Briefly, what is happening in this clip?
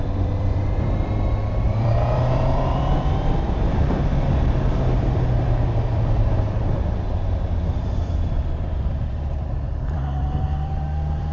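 Honda CBR650R's inline-four engine under way, its revs climbing and falling as the bike accelerates and eases off.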